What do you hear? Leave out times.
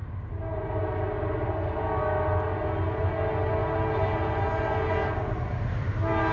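Diesel freight locomotive's multi-chime air horn sounding several long blasts, growing louder as the train approaches.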